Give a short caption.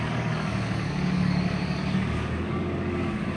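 Diesel engine of a Kioti CK4010 HST compact tractor running while the tractor is driven, its note shifting as the engine speed changes.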